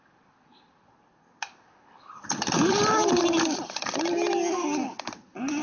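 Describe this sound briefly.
Black stork nestlings screaming in distress as a goshawk attacks the nest.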